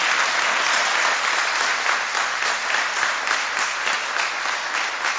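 Audience applauding: dense, steady clapping from a roomful of people that eases slightly toward the end.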